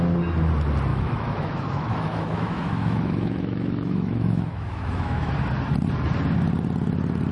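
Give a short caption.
Road traffic: passing car and truck engines running over steady tyre and road noise, their hum rising and falling in pitch as vehicles go by.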